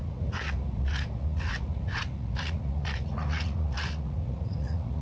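Hand salt grinder being twisted, crunching pink Himalayan salt crystals in short rasps about twice a second, stopping about four seconds in.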